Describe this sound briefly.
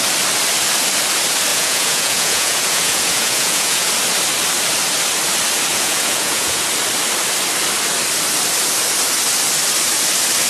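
Mountain stream rushing over rocks and pouring down a small waterfall: a steady, loud rush of white water with no break.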